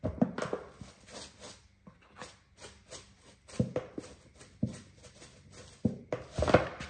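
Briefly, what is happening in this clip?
Hands rubbing and patting dry seasoning into raw beef.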